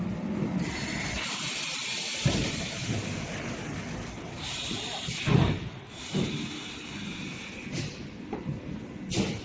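A plastic vacuum forming and trimming machine's pneumatics, started on command: compressed air hisses in a long blast for about three seconds, then in several shorter bursts with a few knocks from the machine.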